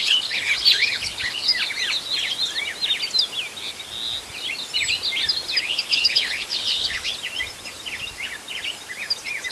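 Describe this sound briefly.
Songbirds singing in a dense, overlapping chorus of quick high chirps and trills, with no pause.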